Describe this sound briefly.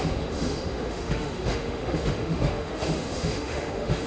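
Blue ICF passenger coaches of an Indian Railways express train passing close by at speed: a steady rumble and clatter of steel wheels on the rails.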